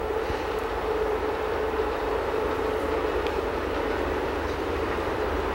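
Steady background hum and hiss with a faint steady tone, and a few faint clicks.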